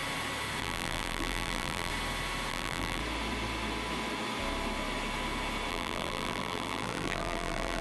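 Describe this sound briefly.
Iskander missile launcher vehicle's engine and hydraulics running with a steady whirring hum and a thin whine over it as its stabilizer jacks lower onto the ground. The tone shifts slightly a few times.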